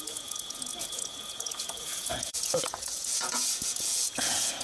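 Aluminium plates and bowls clinking against each other and against a black iron wok as they are lifted out of the stack for washing. There are a few sharp metal clanks in the second half, after a quieter start.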